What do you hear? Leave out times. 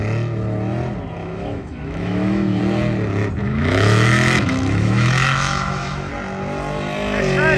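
Car engine revving up and down in a smoky burnout.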